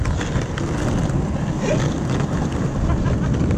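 Skateboard wheels rolling on concrete and the board grinding along a curb, with a sharp clack just after the start. Wind buffets the microphone.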